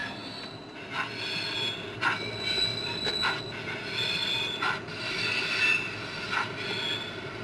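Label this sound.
model train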